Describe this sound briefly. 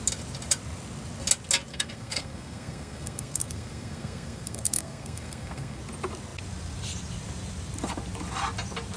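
Irregular light clicks and metallic clinks of handling wiring: crimped ring terminals and a battery disconnect switch knocking together.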